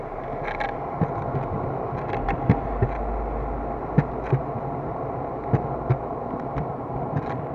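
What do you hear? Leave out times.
Longboard's urethane wheels rolling over a smooth painted concrete floor, heard from a camera mounted on the board: a steady rolling hum with many short, sharp clicks and knocks scattered through it.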